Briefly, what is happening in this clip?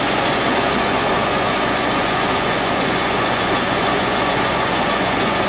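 Mister Softee ice cream van's engine idling and its soft-serve machine running, heard close at the serving hatch: a steady mechanical drone.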